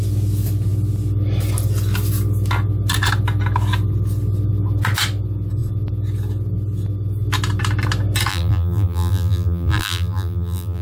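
Sharp metallic clicks and light handling noise as gold-plated quarter-inch-to-3.5 mm jack adapters are pushed into the quarter-inch headphone jacks of a small metal-cased headphone amplifier. The two sharpest clicks come about four and a half and nine and a half seconds in, over a steady low hum.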